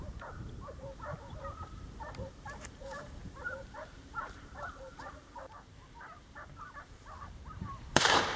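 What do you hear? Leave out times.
A pack of hunting hounds baying in quick, broken calls.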